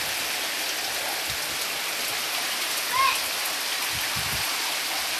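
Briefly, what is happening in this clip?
Heavy rain pouring steadily, with gusts of wind rumbling on the microphone now and then.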